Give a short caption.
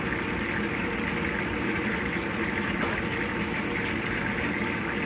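Avanti top-load washing machine filling its tub with water on the medium water-level setting.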